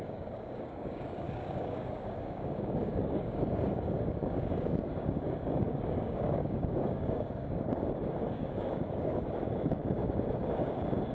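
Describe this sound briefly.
Kawasaki Versys motorcycle riding at road speed in traffic: its engine running under heavy wind and road noise on the microphone.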